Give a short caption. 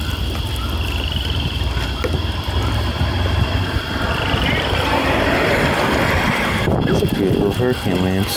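Wind buffeting the microphone outdoors.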